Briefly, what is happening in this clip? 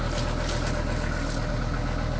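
Kubota GL46 tractor's diesel engine running steadily at a constant speed.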